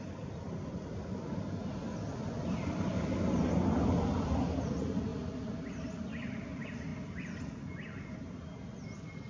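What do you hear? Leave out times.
A road vehicle passing.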